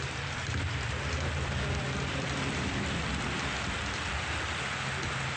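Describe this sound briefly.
HO-scale model train running along the track: a steady rolling hiss with a low motor hum.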